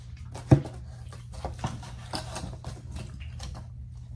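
Eating sounds: small clicks and taps of a plastic fork against a takeout container, with one sharp knock about three-quarters of a second in, over a steady low hum.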